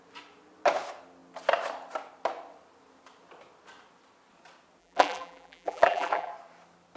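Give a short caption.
Steel drywall knife scraping and clacking as it loads and spreads joint compound on a ceiling patch: about nine sharp metal scrapes and clacks in irregular bunches, each with a short ring.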